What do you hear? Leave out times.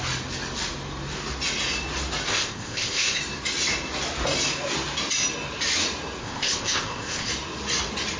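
Hard objects clinking and knocking irregularly, some strikes ringing briefly like dishes or utensils being handled.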